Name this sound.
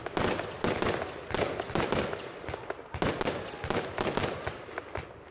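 firework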